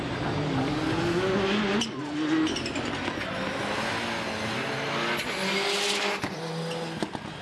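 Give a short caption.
Division 1 rallycross cars racing at full throttle, their engines revving up and dropping back through the gears again and again, with a few sharp cracks and tyre noise over the engines. They fade a little.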